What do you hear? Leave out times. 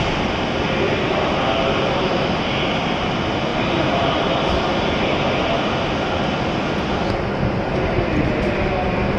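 Steady hum of a W7 series Shinkansen standing at the platform with its doors open, under the echoing noise of the station hall.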